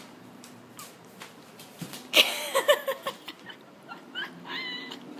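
Golden retriever whining: a cluster of short, bending cries about two and a half seconds in, then thinner, higher whines about a second and a half later, with scattered light clicks between.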